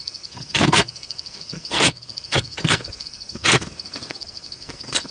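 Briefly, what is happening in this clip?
Crickets trilling steadily, a fast even pulsing high tone, under a series of about fifteen sharp, irregular knocks and clacks.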